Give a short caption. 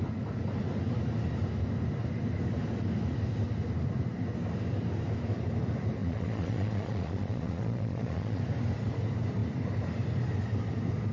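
NJ Transit double-deck commuter train passing close by.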